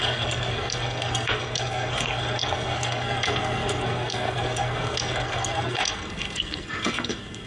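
Metal lathe running while a tool bit turns down a drill bit's Morse taper shank: a steady motor hum with scattered ticks and clicks from the cut. The lathe stops about five and a half seconds in, followed by a few knocks.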